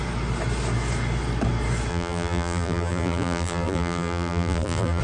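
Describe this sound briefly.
Leather boots with metal buckles being handled and moved on a carpet: a few soft knocks and clicks.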